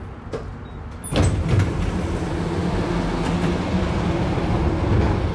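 Bombardier Flexity Berlin tram heard from inside while running. A sudden sharp knock comes about one and a half seconds in, after which the running noise stays louder with a steady low hum.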